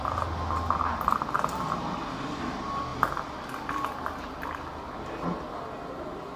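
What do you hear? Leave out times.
Milky tea poured from a pan through a steel tea strainer into a mug, a thin stream trickling and tapering off.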